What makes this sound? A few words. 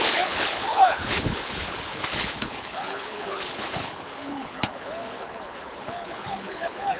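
players shouting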